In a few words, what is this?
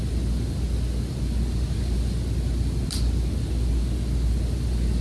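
room tone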